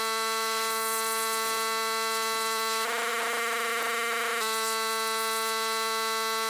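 Pressure washer running and spraying water: a steady buzzing drone at a constant pitch, which turns rougher and hissier for a second or two midway.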